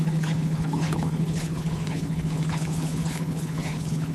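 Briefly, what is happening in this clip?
Steady low electric hum of the Old Town Sportsman Autopilot 136 kayak's built-in electric trolling motor, with faint scattered clicks over it.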